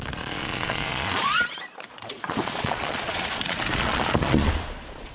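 A felled redwood going over: cracking and crashing through the surrounding small trees and brush, building to its loudest as it hits the ground about four and a half seconds in, then tailing off.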